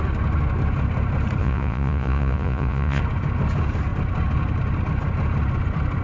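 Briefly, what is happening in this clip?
A small boat's 30-horsepower engine running steadily at low speed.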